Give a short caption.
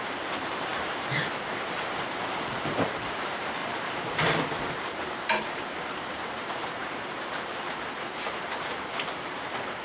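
A steady hiss.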